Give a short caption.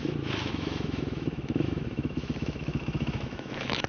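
Dirt bike engines: one running steadily with a fast, even pulsing beat.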